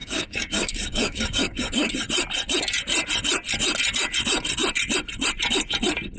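Hand saw cutting through a log with quick, even back-and-forth strokes, about five strokes a second. The sawing stops near the end, as the piece comes off.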